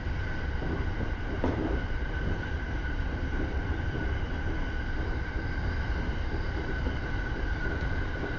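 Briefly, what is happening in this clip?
Electric commuter train running steadily at speed, heard from the driver's cab: a constant rumble of wheels on rail with a steady whine over it.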